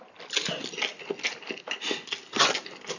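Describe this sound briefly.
Close-miked eating of jjajang-jjamppong ramen noodles. Several louder noisy slurps of noodles stand out among continual wet chewing and crunching.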